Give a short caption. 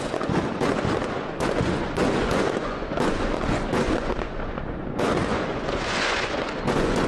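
Aerial fireworks firing and bursting in quick succession: a dense, unbroken run of bangs and crackles.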